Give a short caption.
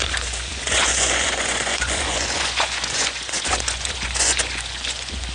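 Wood campfire crackling.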